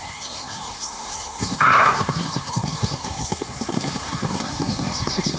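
Impala hooves clattering in a rapid, dense patter on dry ground from about one and a half seconds in, with a short loud call or snort about one and a half seconds in and another near the end. Faint high chirps sound over it.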